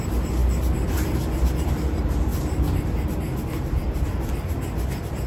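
Soft puffs of air and light scratchy rubbing from a hand-squeezed rubber bulb air blower, its nozzle working wet alcohol ink across smooth paper, over a low steady hum.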